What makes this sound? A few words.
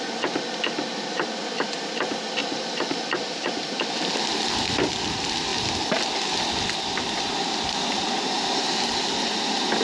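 frying pan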